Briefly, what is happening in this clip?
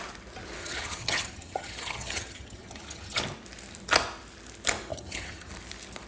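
Hands squeezing and kneading clear slime mixed with beads, glitter and crunchy bits: irregular wet crackles and sharp pops.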